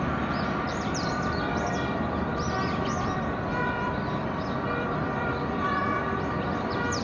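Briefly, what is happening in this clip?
Steady low rumble of harbour background noise, with many short high chirps and brief tones coming and going over it.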